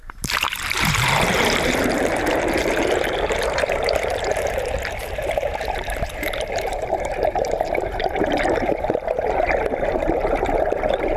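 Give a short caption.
Muffled underwater sound of water rushing around a boat hull, with a steady drone under it, heard through a submerged camera housing.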